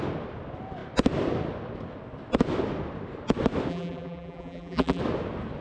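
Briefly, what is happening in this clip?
Aerial fireworks display.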